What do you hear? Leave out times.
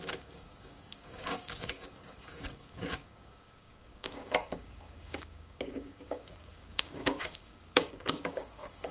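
Metalworking on a switchblade's handle scales and rivets. First come scattered scrapes and clicks of tools on metal, with a few sharp, ringing taps of a hammer on a punch over a rivet pin.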